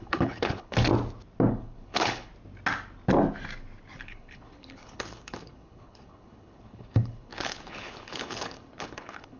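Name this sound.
LEGO bricks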